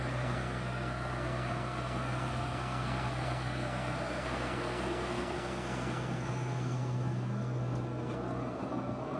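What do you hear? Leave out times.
Narrow-gauge diesel locomotive passing slowly.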